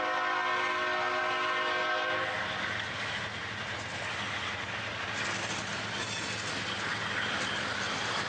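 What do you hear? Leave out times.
Diesel freight locomotive air horn sounding long, long, short, long: the grade-crossing signal. It is heard from the head end while open hopper cars rumble and clack past on the rails.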